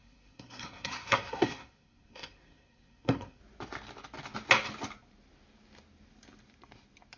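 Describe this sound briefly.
Small clicks and knocks of a gutted brass pin-tumbler lock being handled: the core set down on a plastic pin tray and the cylinder housing picked up and worked.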